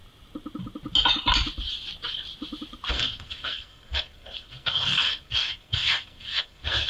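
Hands working flour, egg and milk together in a wooden bowl: rhythmic rubbing and swishing strokes of flour against the wood, about two a second, starting about a second in and growing stronger. A faint steady high whine runs underneath.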